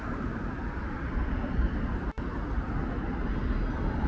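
Busy high-street ambience dominated by road traffic: cars running past with a steady low rumble and tyre noise. The sound drops out for an instant about two and a half seconds in.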